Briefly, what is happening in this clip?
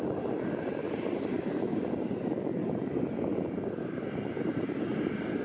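Jet engines of a Boeing 737 airliner at low taxi power as it rolls slowly by.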